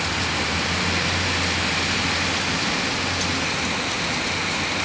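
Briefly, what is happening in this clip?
Heavy rain pouring steadily onto a street and pavement, a constant hiss.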